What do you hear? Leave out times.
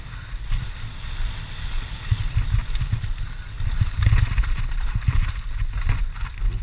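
Mountain bike riding fast down a dirt singletrack: gusting wind noise on the camera microphone over the rumble of the tyres on dirt. A few sharp clicks and rattles from the bike.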